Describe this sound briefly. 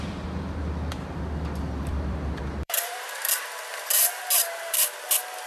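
Cordless drill run in short trigger bursts.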